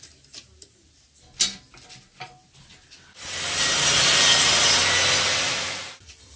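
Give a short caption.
Workshop handling of boards and bar clamps: scattered knocks and clicks of wood and clamp hardware.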